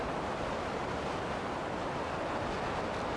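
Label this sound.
wind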